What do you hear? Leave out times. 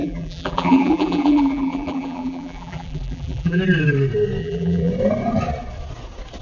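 A man yelling and wailing in fright as he rides down a tall tube slide, his voice rising and falling in long cries, with a few sharp knocks from the camera bumping along the way.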